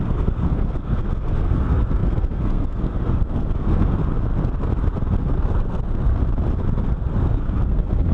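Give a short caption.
Car driven at speed, heard from a camera mounted low on its side: a steady rush of wind buffeting the microphone over tyre and engine noise, with no clear engine note coming through.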